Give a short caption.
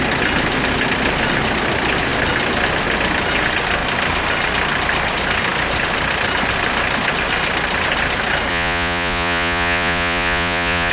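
Level-crossing warning bells ringing steadily over idling vehicle engines.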